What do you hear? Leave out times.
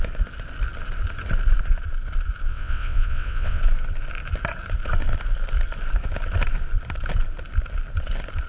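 Mountain bike descending a dirt forest trail at speed, heard from a helmet camera: heavy wind rumble on the microphone, tyres on dirt, and the bike knocking and rattling over bumps, with a steady high buzz.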